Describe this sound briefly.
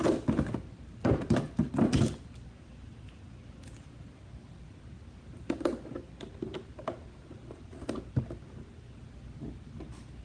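Clear plastic clamshell food container being handled and opened.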